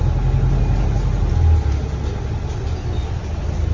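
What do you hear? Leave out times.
Double-decker bus on the move, heard from inside the upper deck: a steady low engine and road rumble that swells and dips several times.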